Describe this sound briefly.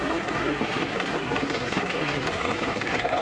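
Class 33 diesel locomotive's Sulzer eight-cylinder engine working under power as it hauls a train of coaches past.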